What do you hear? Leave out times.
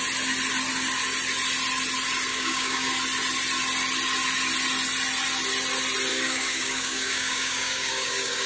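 A steady whirring hum with hiss, as from a small motor running, even throughout with no change in pitch or level.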